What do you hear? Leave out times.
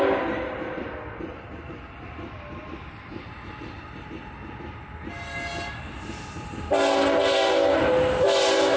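Air horn of a BNSF ET44C4 diesel locomotive leading a freight train, sounding a chord of several notes in separate blasts: a short one early.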